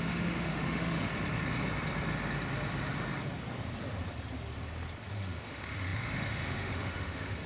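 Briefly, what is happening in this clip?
Heavy loaded dump trucks driving past one after another on a gravel haul road, diesel engines pulling under load with tyre and gravel noise.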